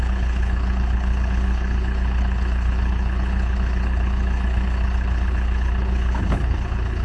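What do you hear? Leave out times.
Diesel engine of a Case 580 Super M loader backhoe running, its speed rising and dropping several times as the machine drives and works its loader.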